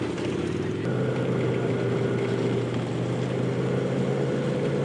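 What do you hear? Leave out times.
Snowmobile engines running steadily, their pitch shifting abruptly a few times.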